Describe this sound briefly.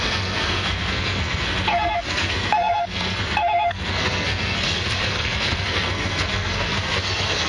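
Canadian Pacific Expressway intermodal train passing close by, its low-deck flatcars loaded with highway trailers: a steady rolling noise of steel wheels on rail that holds without a break.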